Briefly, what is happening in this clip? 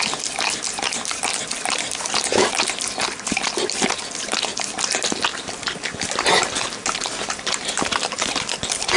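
Pit bull licking and smacking its mouth on sticky peanut butter.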